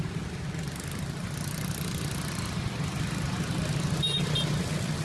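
A motor vehicle engine idling steadily with a low hum, and a short high double chirp about four seconds in.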